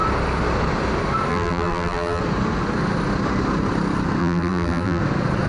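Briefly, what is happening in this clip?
Riding noise from a motorcycle in city traffic.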